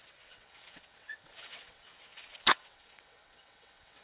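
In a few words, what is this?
emu chick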